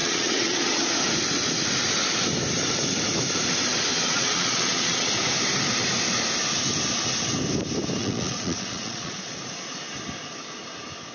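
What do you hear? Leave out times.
An M62 diesel locomotive.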